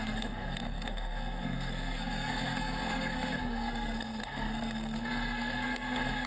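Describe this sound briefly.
Off-road race buggy engine running hard at speed, heard from on board the car, its revs rising and falling under a steady rush of wind and track noise.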